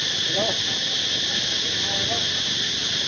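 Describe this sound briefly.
Steady insect chorus, an even high-pitched buzz that runs without a break.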